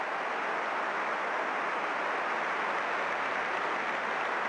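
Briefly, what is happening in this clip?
Large audience of congress delegates applauding: a dense, steady mass of clapping that holds at full strength throughout.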